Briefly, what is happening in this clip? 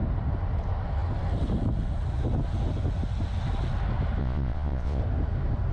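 Steady rushing wind noise buffeting the microphone of a camera on a road bike moving at about 40 km/h.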